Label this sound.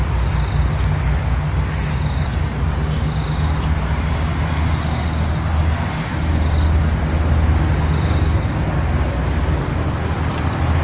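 traffic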